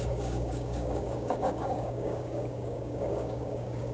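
Serrated knife sawing through a baked chocolate biscotti loaf in a few rasping strokes, with a short sharp tap about one and a half seconds in, under a steady low hum.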